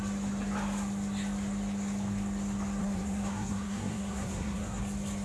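A steady machine hum: one constant low drone over a rumble, unchanging throughout.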